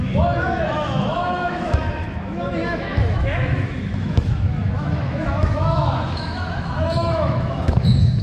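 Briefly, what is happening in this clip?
Dodgeballs thudding and bouncing off the floor, walls and players, scattered impacts throughout, amid indistinct shouts and chatter from players, all echoing in a large gymnasium.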